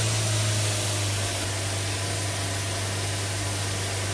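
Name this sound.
car engine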